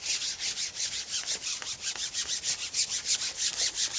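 Carbon fishing pole being shipped out, its length sliding and rubbing as it is pushed out, with a fast even swishing pulse of about six or seven a second.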